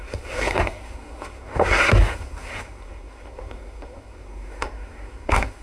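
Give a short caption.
Small cardboard box being handled and turned over by hand: a few short scrapes and rustles of cardboard.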